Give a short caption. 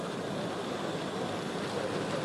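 Garden-scale model train running along its track and passing close by, its wheels rumbling on the rails.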